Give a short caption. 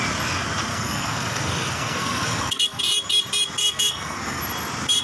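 Dense street traffic: vehicle horns honking over and over in short beeps, with engines running underneath.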